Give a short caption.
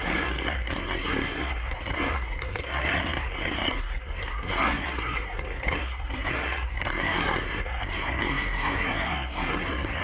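Dirt bike engine revving up and falling back again and again while riding a rough trail, with wind buffeting the microphone and short rattles and knocks as the bike goes over bumps.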